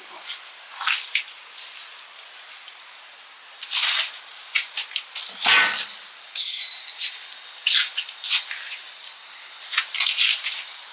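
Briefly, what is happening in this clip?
Irregular crackling, rustling and clicking as sticks of firewood and dry corn husks are handled and pushed into an open wood fire under a large cooking pot.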